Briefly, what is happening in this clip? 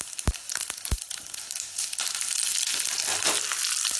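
Hot oil sizzling in a small iron tempering pan, with seeds crackling and popping and a couple of sharp knocks.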